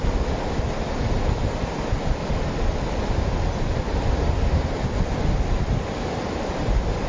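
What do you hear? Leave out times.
Lidder River rushing over rocks and stones in shallow rapids, a steady loud rush of water, with wind buffeting the microphone as an uneven low rumble.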